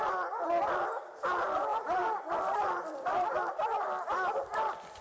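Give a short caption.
A pack of bear hounds baying and howling over one another without pause at a black bear treed above them.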